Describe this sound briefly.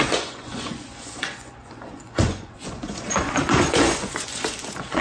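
Louis Vuitton Horizon 55 rolling suitcase being handled, closed and stood up: irregular knocks, clicks and small clinks with rustling.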